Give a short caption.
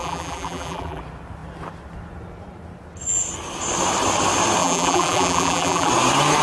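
The brushless motors (Racerstar BR2212 1000KV) of a quadcopter with 10-inch props spin up in repeated throttle bursts, their whine rising and falling.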